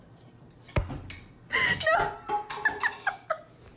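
A single sharp knock about a second in, then a person laughing.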